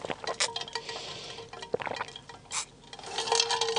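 Pre-workout drink being sucked up through a straw from an insulated tumbler, with liquid sipping and slurping noises.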